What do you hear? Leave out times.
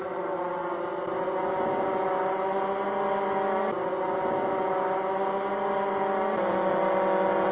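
Motors and propellers of a Ideafly MARS 350 quadcopter circling overhead, a steady multi-toned buzzing whine.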